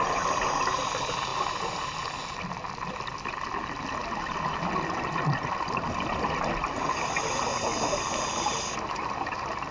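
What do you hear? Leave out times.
Scuba divers' regulator breathing heard underwater.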